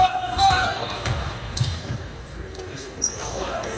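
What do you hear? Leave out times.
A basketball bouncing again and again on a hardwood gym floor, with short high sneaker squeaks and players' voices, all echoing in a large gym.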